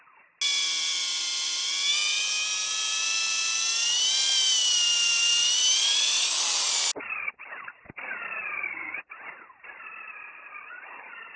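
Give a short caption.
High-torque, low-speed corded drill with no clutch boring a dowel hole into a dense oak post. The motor's pitch wavers up and down as the bit bites into the tough oak.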